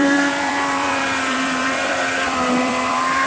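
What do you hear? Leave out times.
Ridgid 13-inch benchtop thickness planer running steadily, planing old weathered boards, with a high motor whine.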